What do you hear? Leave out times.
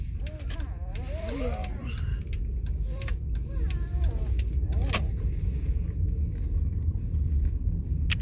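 Car interior while driving.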